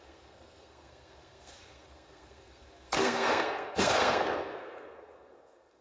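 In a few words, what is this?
revolver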